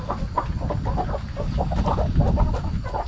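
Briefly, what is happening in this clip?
Hens clucking as they feed on scattered grain, with a few short rising-and-falling calls. A steady high insect trill sounds behind them.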